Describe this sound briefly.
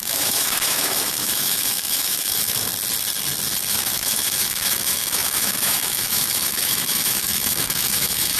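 Welding arc of an automatic rotary welding machine burning steadily: a continuous crackling sizzle.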